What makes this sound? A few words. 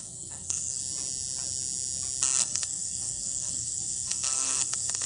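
electric spark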